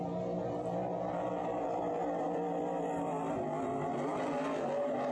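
Racing powerboat engine running at high speed, a loud, steady engine note.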